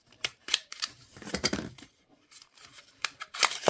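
Small cardboard cosmetics box being opened by hand: irregular crackles, clicks and scraping rustles of the flap and paperboard, the loudest a couple of sharp snaps near the end.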